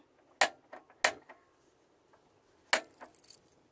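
Three sharp clicks from the ignition of a camper van's two-burner LPG hob as the burner under an Omnia oven is lit, the last click followed by a short hiss as the gas catches.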